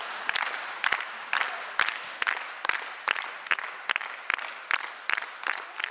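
Group of people clapping in unison, about two claps a second, the rhythm quickening in the last couple of seconds, as build-up clapping before a penalty kick.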